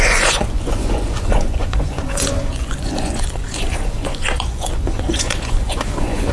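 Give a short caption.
Close-miked eating sounds: biting and chewing chicken wing meat off the bone by hand, with many irregular sharp smacks and clicks of lips and teeth and a few longer, hissier mouth sounds.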